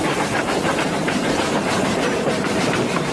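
Steam locomotive running along the track: a steady loud hiss of steam with fast rattling clatter. The sound cuts off abruptly near the end.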